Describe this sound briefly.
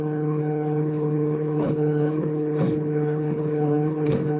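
Kubota excavator running steadily at high revs with a constant whine.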